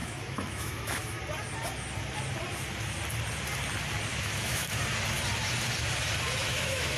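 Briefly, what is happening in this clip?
Outdoor playground ambience: children's indistinct voices over a steady low rumble.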